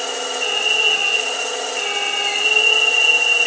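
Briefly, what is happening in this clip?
Hydraulic pump of a 1:8 scale Caterpillar 390D model excavator whining as its cylinders are run in and out to bleed air from the newly filled system. The pitch shifts with the load.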